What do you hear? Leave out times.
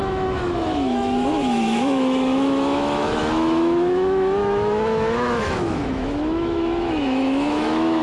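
A 600cc micro sprint's motorcycle engine at racing speed, its pitch rising and falling over and over as it accelerates and backs off around the track.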